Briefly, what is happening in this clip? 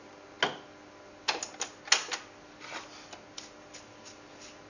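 Clicks and knocks of a vinyl LP being handled and set down on a turntable's platter.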